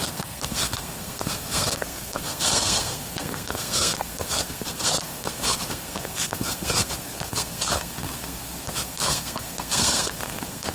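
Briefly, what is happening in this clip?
Fine-tipped pen writing characters on paper: faint, close-up scratching strokes broken by many sharp little ticks at an uneven pace.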